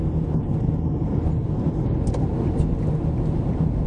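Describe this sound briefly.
A car driving: a steady low rumble of tyres and engine that stays even throughout, with no distinct events.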